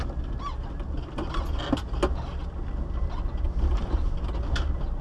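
4x4 off-road vehicle driving slowly along a rough dirt forest trail: a steady low rumble with scattered knocks and clatters as it rides over the bumps.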